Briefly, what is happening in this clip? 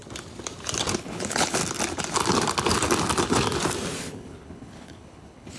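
Thin plastic crinkling and rustling as a trading card is handled and slid into a clear plastic card sleeve.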